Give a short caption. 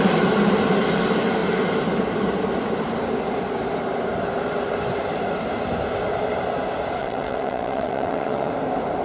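Passenger coaches of an EP09-hauled train passing at speed, a continuous noise of wheels running on the rails.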